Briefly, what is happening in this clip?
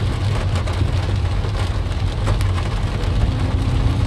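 Rain falling on a car's windscreen and body, heard from inside the cabin, with scattered faint drop ticks over a steady low rumble of tyres on a wet road and the engine.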